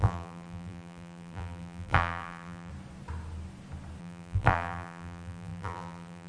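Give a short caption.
A cleaver chopping through asparagus stalks onto a wooden cutting board, trimming off the tough ends.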